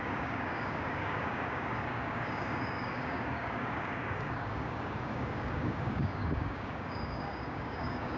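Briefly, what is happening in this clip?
Steady hum of city traffic from the roads below, a continuous wash of many distant vehicles.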